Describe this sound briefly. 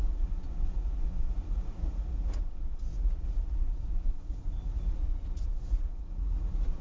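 Steady low rumble of a vehicle driving along a rough road, with scattered clicks and rattles.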